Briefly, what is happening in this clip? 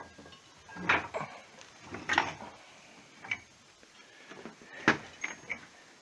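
Metal parts clinking and knocking against each other: about four sharp hits with a short ring.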